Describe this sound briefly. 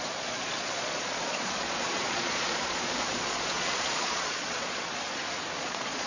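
Heavy rain pouring onto a flooded street and paving, a steady dense hiss of drops splashing into standing water.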